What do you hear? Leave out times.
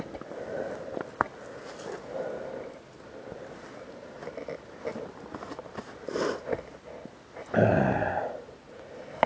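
A man breathing hard and grunting with strain while hauling a fallen dirt bike upright.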